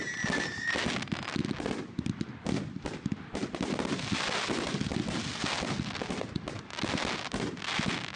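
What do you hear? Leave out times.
Aerial fireworks finale barrage: a rapid, unbroken run of shots and bursting reports with crackle.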